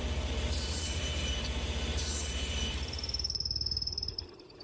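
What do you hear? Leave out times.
Table saw nibbling a notch in a wooden chair leg, the blade taking repeated passes through the wood with a steady motor hum.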